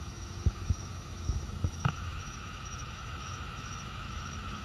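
Night insects, crickets, chirping in a faint, steady high pulsing trill over a low rumble, with a few soft low thumps in the first two seconds.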